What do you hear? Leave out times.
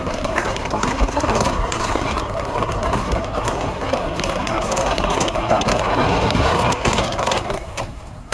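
Dog-drawn folding wagon rolling over a gravel driveway, its wheels crunching and grinding on the stones.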